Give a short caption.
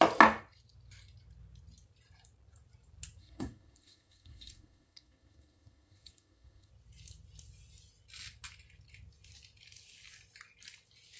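Aluminium foil crinkling and rustling in short, scattered bursts as strips are folded around sections of hair.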